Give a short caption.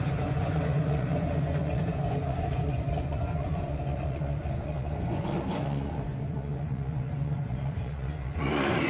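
Exhaust of classic muscle cars rumbling steadily as they crawl past at walking pace, a black Chevrolet Monte Carlo SS approaching.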